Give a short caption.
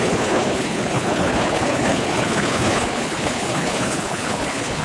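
Ocean surf breaking: a steady, unbroken roar of rushing white water.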